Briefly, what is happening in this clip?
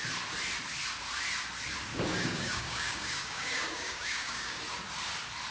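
A blackboard eraser wiping chalk off a chalkboard in quick, repeated back-and-forth strokes, a steady scratchy rubbing.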